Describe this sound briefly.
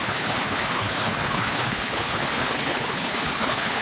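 Steady rain falling, an even hiss that does not let up.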